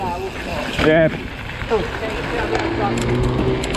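A rider's loud shout about a second in, with more voice sounds after it, over the steady rush of wind and tyre noise from a mountain bike rolling down a dirt trail.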